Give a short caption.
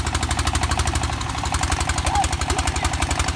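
Single-cylinder diesel engine of a công nông farm vehicle running hard under load, with a rapid even chug, as the vehicle strains with its wheels stuck in mud.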